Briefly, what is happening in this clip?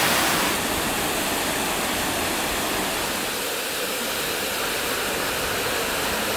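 Steady rush of a mountain stream and waterfall.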